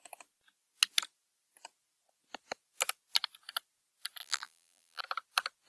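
Computer keyboard typing: soft, irregular keystrokes, some in quick runs of several, with short pauses between.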